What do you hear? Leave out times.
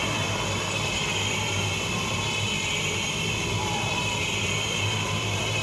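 Motorcycles circling inside a steel-mesh globe of death, their engines running hard in a continuous drone.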